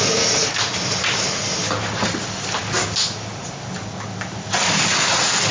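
Moving vehicle heard from inside: a steady low engine hum under a rushing noise, with a few light clicks. About four and a half seconds in, a much louder rushing hiss sets in.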